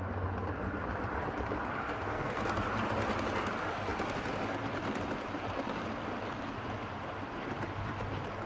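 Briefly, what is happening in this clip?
7mm-scale model train running on the layout: a steady rattle of metal wheels on the track with a low motor hum.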